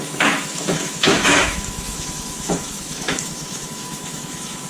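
Melted butter and oil sizzling on a hot grill tray fresh from under the grill, a steady hiss. A couple of loud knocks in the first two seconds and a few softer ones later.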